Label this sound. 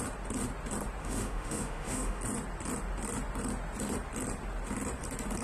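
grooming brush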